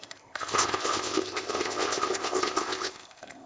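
Water splashing and sloshing in a plastic bucket of soapy water, a loud continuous rush starting a little under half a second in and lasting about two and a half seconds.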